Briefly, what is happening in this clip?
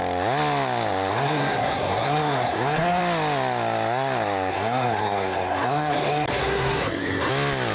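Two-stroke chainsaw cutting through dead plum wood.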